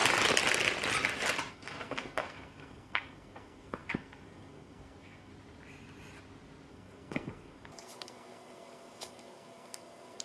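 A serrated bread knife sawing through a flaky croissant, the crust crackling and crunching loudly for about a second and a half. Then scattered light taps and knocks as bread and knife are handled on a plastic cutting board.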